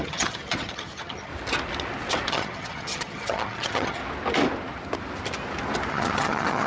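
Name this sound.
car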